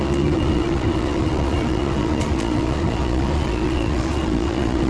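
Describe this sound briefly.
Bombardier Innovia APM 300 people mover running along its guideway, heard from inside the car.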